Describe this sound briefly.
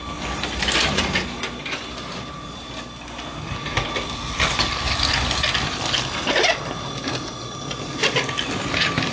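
LEGO train running on plastic track: a steady high motor whine with irregular clicking and clattering of wheels and plastic parts.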